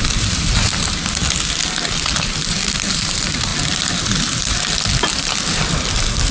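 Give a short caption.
Pork and chicken yakitori skewers sizzling over charcoal on a mesh grill: a steady high hiss with frequent small crackles and pops.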